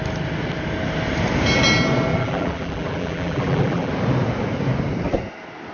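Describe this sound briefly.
A train running past with a steady rumble.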